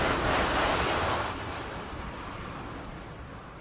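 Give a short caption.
Shinkansen bullet train passing at high speed.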